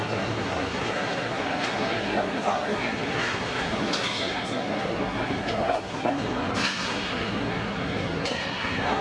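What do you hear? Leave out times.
Semi tractor's diesel engine running steadily in a large hall.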